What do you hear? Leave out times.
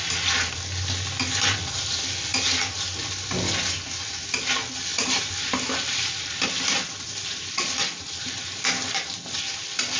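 Chicken pieces sizzling in hot oil in a kadai while a flat spatula stirs and scrapes them against the pan with many quick strokes.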